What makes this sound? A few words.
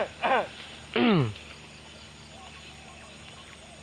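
animal call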